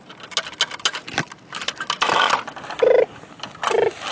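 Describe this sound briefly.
Plastic toy skip-loader truck being handled, with irregular rattling clicks and scrapes from its lifting arms, chains and skip container.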